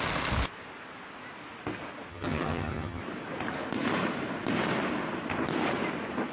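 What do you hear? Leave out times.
Fireworks display.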